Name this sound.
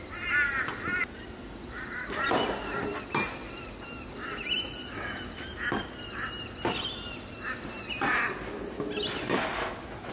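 tennis ball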